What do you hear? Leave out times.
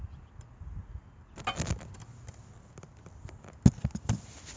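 Handling noise of a hand-held camera being moved about: rubbing and crackling with a run of sharp knocks.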